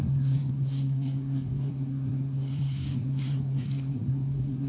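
Edwin Jagger double-edge safety razor scraping through lather and stubble on the neck in several short strokes, in two groups with a pause between them, over a steady low hum.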